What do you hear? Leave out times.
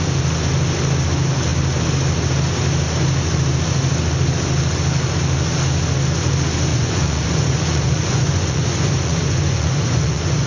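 Tour boat under way: the engine's steady low drone, with water rushing past the hull and wind on the microphone.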